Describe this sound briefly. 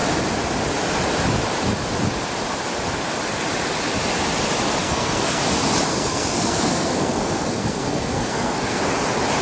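Ocean surf breaking and washing up onto a sandy beach, a steady rush of waves. A few brief low buffets of wind hit the microphone along the way.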